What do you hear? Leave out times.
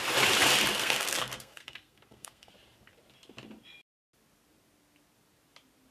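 A LEGO set's cardboard box being opened and its bagged bricks handled.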